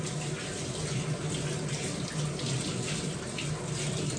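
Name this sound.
water tap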